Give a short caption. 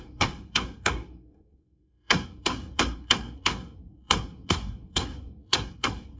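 Ball-pein hammer tapping on steel locking pliers clamped onto a seized brake caliper bleed nipple, to shock the stuck thread loose.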